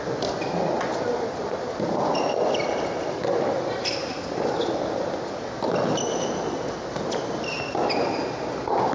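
A soft tennis rally in a large echoing hall: the rubber ball is struck by rackets and bounces, giving about six sharp hits. Between the hits come short high squeaks, typical of shoes on the court surface.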